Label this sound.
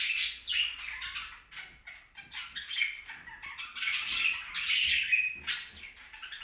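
kitten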